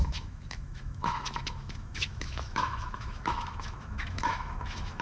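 Pickleball rally: paddles striking the hard plastic ball back and forth, six sharp pocks in quick succession, each with a short ringing tone, and fainter ticks in between.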